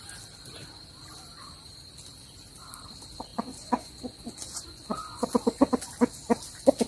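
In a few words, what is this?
chicken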